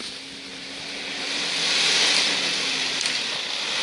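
Nissan Safari Y61's engine working under load as the 4x4 climbs a steep dirt slope, its steady note growing louder toward the middle. A sharp click comes about three seconds in.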